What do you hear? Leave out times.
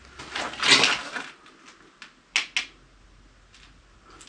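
Footsteps crunching and scraping over debris on a floor, with scattered knocks and clicks.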